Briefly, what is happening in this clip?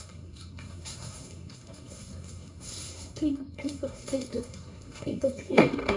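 People eating roast pig by hand at a table: chewing and lip-smacking, with short mouth noises and a few sharp clicks of dishes or a drink can on the table, over a steady low hum.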